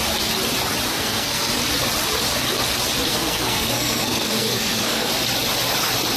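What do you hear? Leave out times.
Steady running water, an even trickling rush that does not change, with a faint steady hum underneath.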